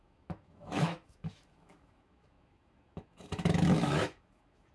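A pocket knife cutting the plastic shrink wrap on a cardboard box: a few sharp clicks and taps, a short scrape about a second in, and a louder tearing scrape about a second long a little past the middle.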